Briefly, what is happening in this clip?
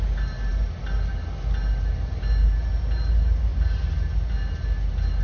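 Diesel locomotive approaching the crossing slowly.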